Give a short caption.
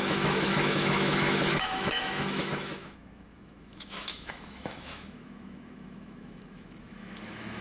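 Hammer blows forging a red-hot 4140 steel bar down to size.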